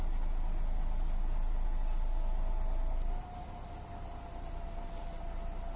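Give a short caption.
MAN NL263 city bus heard from inside the passenger cabin, its diesel engine and drivetrain running with a heavy low rumble.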